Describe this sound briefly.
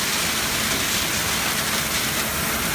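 Paper-mill rewinder running: a loud, steady machine noise with a low hum.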